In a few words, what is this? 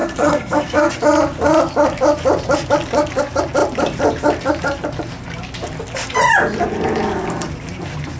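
puppy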